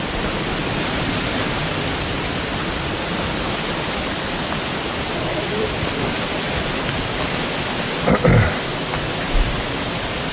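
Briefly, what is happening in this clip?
Steady rushing of a brook's flowing water.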